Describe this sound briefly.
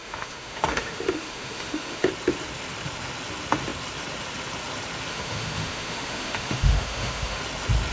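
Shrimp and broccoli sizzling in a stainless steel pan while being stir-fried with a wooden spoon.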